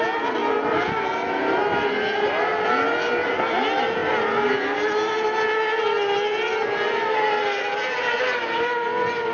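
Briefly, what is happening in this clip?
Several kartcross buggies racing on a dirt track, their high-revving motorcycle engines running together, each pitch rising and falling as the drivers work the throttle.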